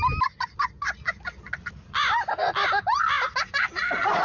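A person laughing, first in a quick run of short stifled bursts, then breaking into fuller, higher laughter about two seconds in.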